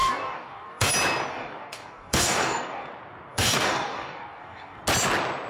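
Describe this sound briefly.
FK BRNO PSD pistol fired with its 9mm barrel.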